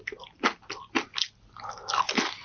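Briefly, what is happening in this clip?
Close-miked chewing of a mouthful of Dorito nachos: a quick, irregular string of crisp crunches as the chips break between the teeth.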